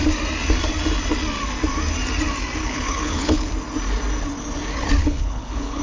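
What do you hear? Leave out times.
Traxxas TRX-4 RC crawler's electric motor and geared drivetrain running steadily, heard from a camera on the trailer it tows.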